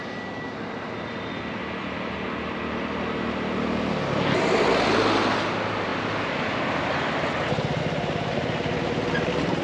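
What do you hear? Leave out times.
Road traffic: a steady engine drone.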